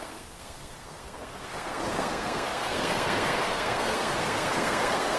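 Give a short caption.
Sea surf.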